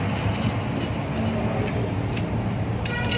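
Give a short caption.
Small metal clicks and ticks, a few scattered ones, as a nut, washer and screws are handled and fitted on an electric iron's metal soleplate, over steady low background noise.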